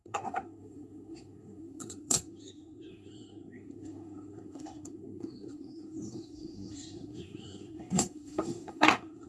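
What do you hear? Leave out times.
Metal clicks and knocks from handling a steel engraver's vise as its jaw plate is set and a brass plate is clamped with a T-handle key.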